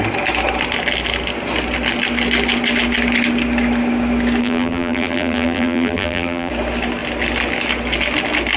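Dry, rapid crackling and rustling as crushed black pepper is pinched and sprinkled by hand over a marinade in a glass dish, over a low hum that pulses about once a second.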